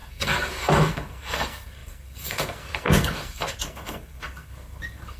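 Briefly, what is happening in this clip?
Clicks and a few sharp knocks of a scroll saw's upper blade clamp and arm being handled as the blade is threaded through the pilot hole and clamped.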